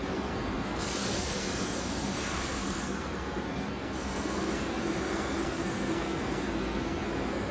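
New York City subway 6 train at a station platform: a steady rumble, with a loud hiss of air starting about a second in, easing off around three seconds and returning at about five seconds.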